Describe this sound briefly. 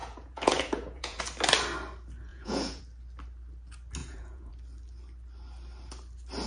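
Close-miked eating and drinking: scattered wet mouth smacks and chewing clicks.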